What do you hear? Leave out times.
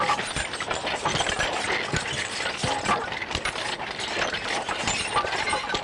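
Experimental noise / musique concrète track: a dense, continuous clatter of many small clicks, rattles and scrapes, staying at a steady loud level.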